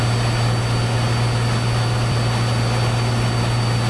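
Cessna 182 Skylane's engine and propeller droning steadily in flight, heard inside the cabin: a constant deep hum under an even rush of noise.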